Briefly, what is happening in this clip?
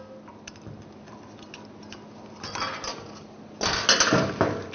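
Metal anti-rattle slide clips and a rusty Mini Cooper front brake caliper bracket handled on a workbench: scattered clicks and knocks.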